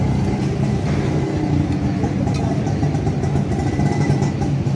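Metal spatula clinking and scraping on a flat steel griddle as egg-coated burger patties are turned, over a steady low engine hum.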